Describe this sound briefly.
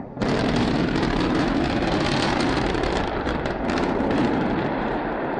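SpaceX Starship SN9 prototype exploding as it hits the landing pad, unable to slow its descent.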